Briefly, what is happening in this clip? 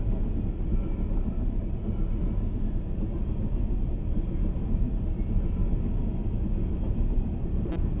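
A BNSF freight train of open-top coal cars rolling steadily through a grade crossing: a continuous low rumble of steel wheels on the rails, heard from inside a car.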